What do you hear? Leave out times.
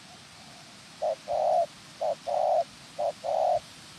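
Spotted dove cooing.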